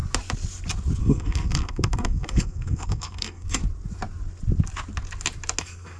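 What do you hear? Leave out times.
Claw hammer striking nails into wooden boards.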